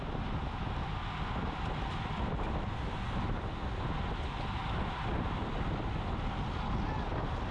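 Steady wind noise buffeting the microphone of a camera riding on a road bicycle in a moving race pack, heavy in the low end.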